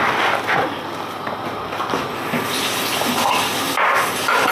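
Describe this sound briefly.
Hands mixing pakora batter of chopped onion, greens and flour in a plastic bowl.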